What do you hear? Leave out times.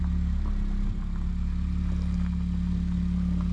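Honda Civic Type R FN2's 2.0-litre four-cylinder engine running steadily.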